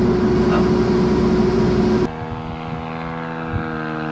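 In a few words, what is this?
drone engine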